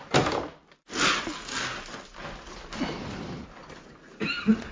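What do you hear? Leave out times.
Plastic housing of an LG split air conditioner's indoor unit knocking and scraping against its metal wall mounting plate as it is unhooked and lifted off the wall.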